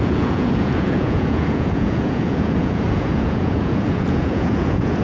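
Fast workboat passing at speed: a steady rush of its bow wave and wake spray mixed with its engine noise, with wind buffeting the microphone.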